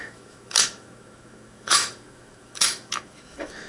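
Springfield XD Mod.2 9mm pistol being cleared by hand: three sharp metallic clacks about a second apart as its slide and magazine are worked, and a softer click near the end.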